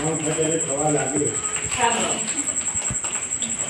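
A faint, low voice murmuring, with a steady high-pitched whine behind it and a soft thump about three seconds in.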